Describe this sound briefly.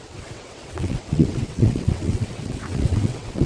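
Wind buffeting the microphone.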